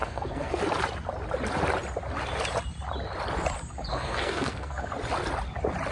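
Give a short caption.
Footsteps wading through shallow floodwater on a road, each step a splash, at a steady walking pace.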